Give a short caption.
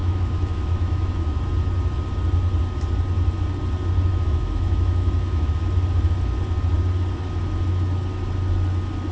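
Steady low-pitched background hum with a light hiss and faint steady tones, with a couple of faint clicks along the way.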